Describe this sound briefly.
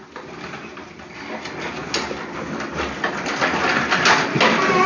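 Plastic baby walker's wheels rolling across a hardwood floor, growing steadily louder as it comes closer, with scattered clicks and knocks.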